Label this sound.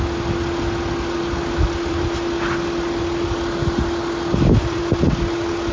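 car engine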